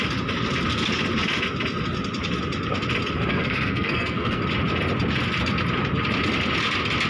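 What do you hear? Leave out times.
Bus running steadily along a road, heard from inside at an open window: continuous engine and road rumble with wind noise and a steady whine.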